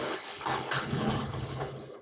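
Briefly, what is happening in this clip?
Trading cards being sorted and handled on a table: scattered light clicks and taps.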